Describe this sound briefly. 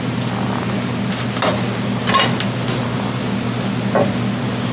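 Lug wrench clinking on the lug nuts as they are turned loose by hand: about half a dozen separate sharp metal clinks, unevenly spaced.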